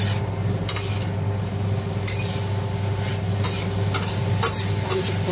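Spatula scraping and knocking against a wok while stir-frying vegetables and scrambled egg, with a light sizzle. The strokes come irregularly, roughly one or two a second, over a steady low hum.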